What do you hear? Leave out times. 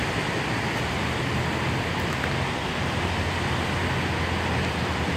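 Steady rushing of a flood-swollen river running high and fast after heavy rain, with water pouring over the low dam falls.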